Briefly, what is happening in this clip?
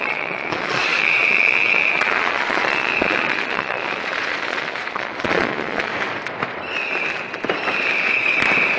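Many fireworks and firecrackers going off at once: a dense, continuous crackle of pops and bangs.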